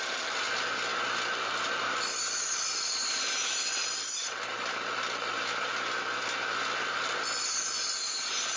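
Bench grinder running with a steady motor hum while a steel lawnmower blade is ground on its wheel. The harsh grinding swells twice, each time for about two seconds, as the blade's underside is held flat against the wheel to grind off chips.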